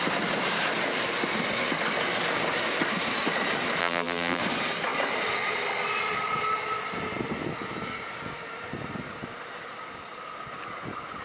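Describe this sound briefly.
Metro-North M2 electric multiple-unit train rolling past close by, its wheels clacking over rail joints with some high wheel squeal.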